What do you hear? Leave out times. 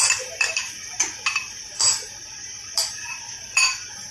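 Spatula knocking and scraping against a kadhai as mashed boiled potatoes are stirred into the tempering: irregular clinks and knocks, some sharp, over a faint steady hiss.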